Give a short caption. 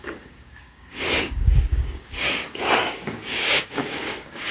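A person sniffing and breathing close to the microphone.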